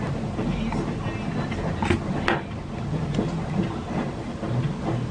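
Kitchen handling sounds as sauces are spooned into a glass mug: a few sharp clicks and taps of a wooden spoon and sauce bottles against the glass, the loudest two close together about two seconds in.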